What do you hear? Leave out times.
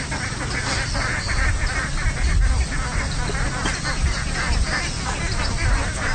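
Many short animal calls, repeating over and over at a distance, over a low steady rumble.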